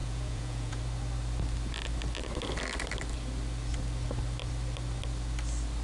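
A cluster of light clicks and rustling about one and a half seconds in, then a few single sharp clicks spaced apart, over a steady low hum.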